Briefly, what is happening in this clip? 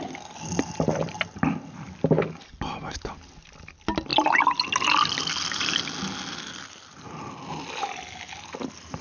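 Cola gulped from a glass jar.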